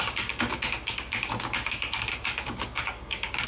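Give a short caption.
Typing on a 1998 HCL mechanical keyboard with Cherry MX Black linear, non-clicky switches: quick runs of keystrokes broken by short pauses.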